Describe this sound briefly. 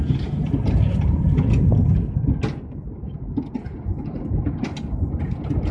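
Alpine coaster sled running down its tubular steel rails, its wheels rumbling steadily, with wind buffeting the microphone.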